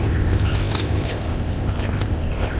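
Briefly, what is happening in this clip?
Small waves lapping at the lakeshore in irregular little splashes, over a steady low rumble.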